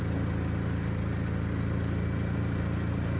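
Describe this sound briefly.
Auto-rickshaw engine running steadily while driving at a constant speed, heard from on board, a low drone with no change in level.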